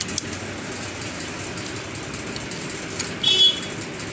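Light clicks of steel gearbox parts being handled as a gear shift fork is fitted onto the shift drum of a motorcycle crankcase, over a steady low background hum. A brief, high ringing note sounds about three and a half seconds in.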